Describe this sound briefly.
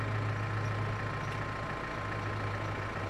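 Massey Ferguson 5600-series tractor's diesel engine running steadily at a low, even speed, heard close up from the loader.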